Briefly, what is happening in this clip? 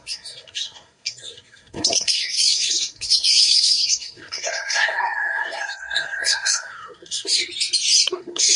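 A flock of caged African lovebirds chattering with rapid, high-pitched chirps in overlapping bursts, with a few sharp knocks along the way.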